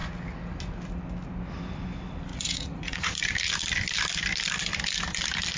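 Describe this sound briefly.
Crunching and crackling of gravel underfoot, coming in bursts with two short pauses.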